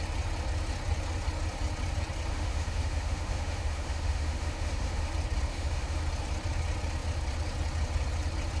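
Chevrolet Astro's 4.3-litre V6 idling steadily, heard from inside the cabin with the engine cover off. This is just after a new fuel-injector spider assembly was fitted to cure a misfire; the owner no longer feels the old miss but still feels there may be something there.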